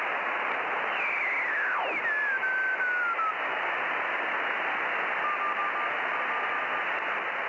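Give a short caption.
Radio receiver static, a steady hiss, with two whistles sweeping down in pitch.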